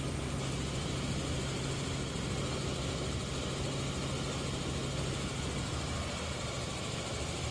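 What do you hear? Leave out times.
Helicopter engine and rotor noise heard from inside the cabin in flight: a loud, steady drone with a strong low hum.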